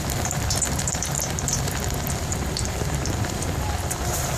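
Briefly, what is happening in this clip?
Gram-flour-battered cauliflower pakoras deep-frying in hot oil in an iron kadai, sizzling and crackling.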